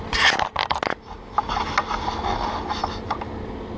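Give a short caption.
Knocks, clicks and scraping of things being handled and set down on a tabletop, in a few short bursts, over a steady low hum.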